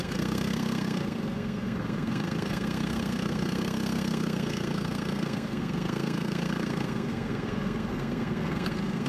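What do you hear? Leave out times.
Briggs & Stratton single-cylinder four-stroke kart engine running steadily at an even pitch.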